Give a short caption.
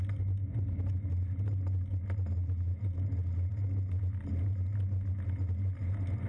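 Loud, steady low rumble of a bicycle ride on wet pavement, heard through a seat-post-mounted GoPro Hero 2's sealed housing.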